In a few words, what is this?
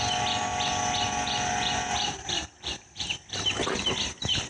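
bird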